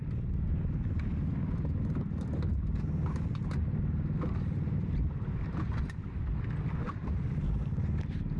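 An engine running steadily with a low, even hum, with scattered light clicks and knocks over it.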